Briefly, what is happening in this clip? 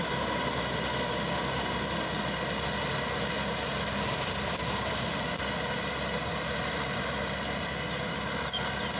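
Small farm tractor's engine running steadily under load as it churns paddy mud with a rear rotary tiller, slowly fading as it moves away. A couple of brief clicks sound in the later part.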